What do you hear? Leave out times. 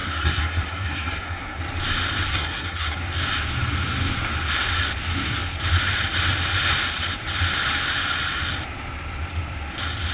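Motorbike riding at steady cruising speed: the engine's low, even drone under wind rushing over the camera's microphone.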